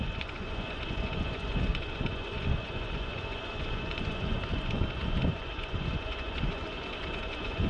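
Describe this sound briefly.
Wind buffeting the microphone of a bike-mounted action camera while riding, with a steady high whine and lower hums from the moving bike.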